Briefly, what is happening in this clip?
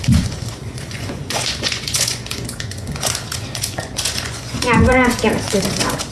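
Foil wrapper of a Pokémon trading-card booster pack (Rebel Clash) crinkling in the hands as it is opened, a rapid run of crackles.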